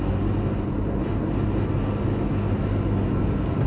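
Car engine running at a steady, even note with tyre and road rumble, heard from inside the cabin while driving.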